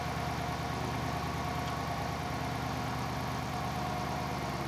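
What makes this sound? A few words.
car engine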